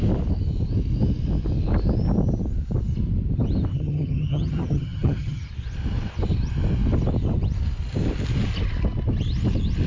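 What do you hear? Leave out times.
Brushless 3500 kV motor of a Team Associated Apex2 Hoonitruck RC car on 2S, whining up and down in pitch as the car accelerates and slows, with tyre noise on asphalt. Wind rumbles on the microphone.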